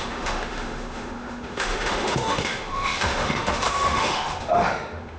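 A thin metal utensil scraping and clinking against the inside of a stainless steel pot while a baked loaf of bread is loosened and turned over in it, with brief metallic ringing.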